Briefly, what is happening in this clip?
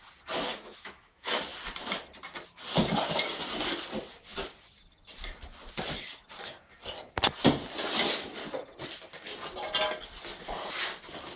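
Trowels scraping and clinking as wet cement mortar is packed and smoothed into a round lid mould, in irregular strokes and knocks.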